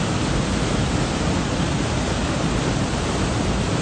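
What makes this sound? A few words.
waterfall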